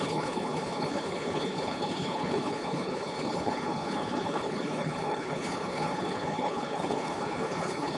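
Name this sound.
torch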